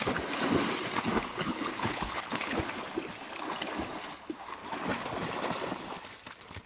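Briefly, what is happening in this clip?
A dog bounding and splashing through shallow creek water.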